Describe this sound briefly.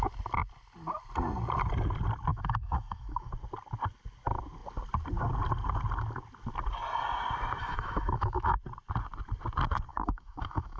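Water sloshing and splashing against a camera held at the surface, turning to muffled gurgling when it dips under.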